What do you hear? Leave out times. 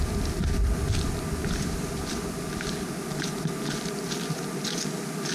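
Footsteps crunching on dry fallen leaves and twigs on a forest path, giving irregular crackles and crunches.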